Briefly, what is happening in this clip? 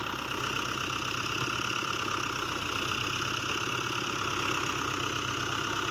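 Engine-driven silage machinery running steadily at constant speed, a low engine beat under a loud, even mechanical hiss.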